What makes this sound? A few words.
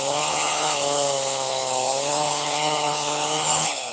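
chainsaw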